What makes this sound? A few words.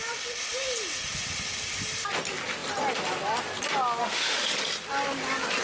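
seashells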